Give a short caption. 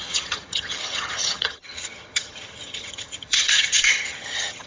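Close-up crunching and chewing of pani puri: the crisp, hollow fried puri shells, filled with spiced water, cracking between the teeth as they are eaten one after another.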